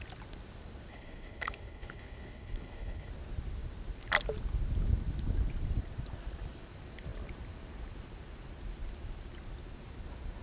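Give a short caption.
Sea water sloshing and lapping around a camera held at the surface, with a steady low rumble.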